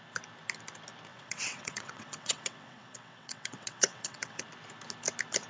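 Computer keyboard being typed on: a quick, uneven run of key clicks with a short pause about halfway through.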